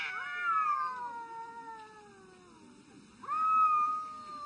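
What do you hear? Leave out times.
Cats yowling at each other in an aggressive standoff.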